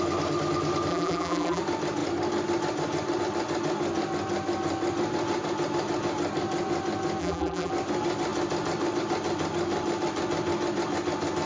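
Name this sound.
embroidery machine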